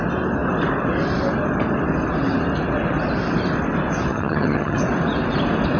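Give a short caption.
Distant goods train approaching.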